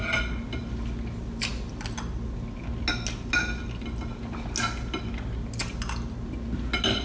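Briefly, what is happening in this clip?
A metal fork clinking and scraping on a plate in scattered, irregular taps, some with a short ring.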